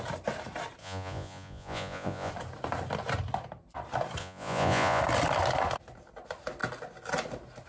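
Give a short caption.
Typing on a computer keyboard: rapid, irregular clicking of keys in bursts, some stretches louder and denser than others.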